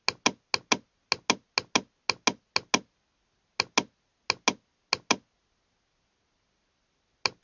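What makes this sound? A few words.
computer mouse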